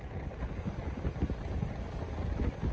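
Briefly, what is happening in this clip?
Wind rushing and buffeting the microphone of a moving truck, over steady road noise, with irregular gusts throughout.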